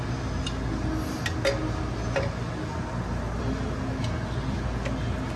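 Sharp metallic clicks and taps as a forklift drum brake's shoes and spring hardware are handled on the backing plate, about six in all with the loudest about one and a half seconds in, over a steady low hum.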